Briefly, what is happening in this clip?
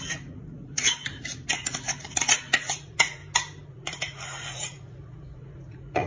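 Metal spoon scraping and clinking against a stainless steel mixer jar and bowl as thick ground-corn paste is scraped out and stirred into batter.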